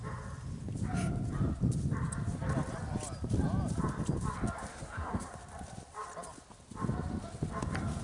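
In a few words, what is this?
dog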